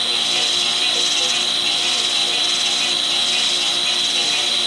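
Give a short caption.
Night-time insect chorus: crickets trilling steadily in one unbroken high tone.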